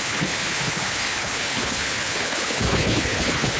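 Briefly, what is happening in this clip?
Heavy rain pouring steadily, with low rolling thunder rumbling up several times.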